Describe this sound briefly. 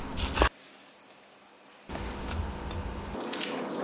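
Food being prepared in a glass mixing bowl: handling and mixing sounds with small clinks and rubbing, in short separate takes divided by brief silences.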